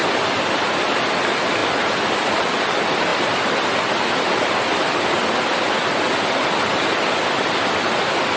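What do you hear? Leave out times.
Small waterfall cascading over boulders into a shallow pool, a steady, unbroken rush of falling and splashing water.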